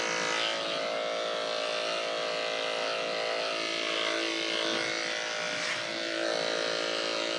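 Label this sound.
dog clippers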